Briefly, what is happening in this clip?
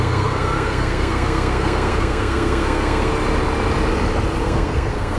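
Honda CB 300's single-cylinder engine running steadily while the bike is ridden, with heavy wind rush on the microphone.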